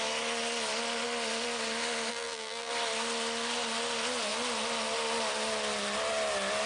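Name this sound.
diesel truck engine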